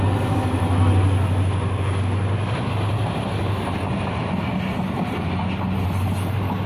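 Pakistan Railways diesel locomotive passing close by with a loud low engine drone that fades after the first few seconds. This gives way to the steady noise of passenger coaches rolling past, wheels running on the rails.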